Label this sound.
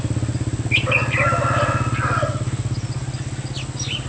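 bulbul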